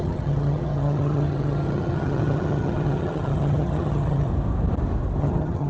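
Motor scooter riding at low speed: a steady low rumble of engine and road noise, with air buffeting the microphone.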